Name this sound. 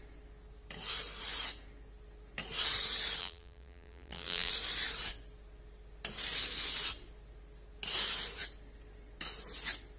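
whisk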